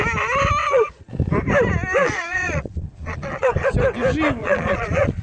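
A foal whinnying, three long, quavering high calls and a short one at the end, as it is pushed free of a tree fork it is stuck in.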